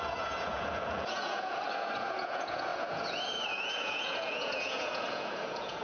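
Sound of a live indoor basketball game: the ball dribbling and bouncing on the hardwood over steady crowd noise echoing in the hall. A wavering high squeal, like shoes squeaking on the court, runs from about three to five seconds in.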